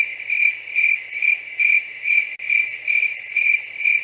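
Crickets chirping: a steady high trill that pulses a little over twice a second.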